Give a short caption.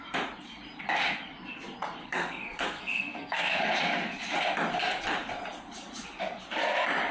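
Table-tennis ball struck by paddles and bouncing on the table: many quick, light, sharp knocks coming in irregular succession.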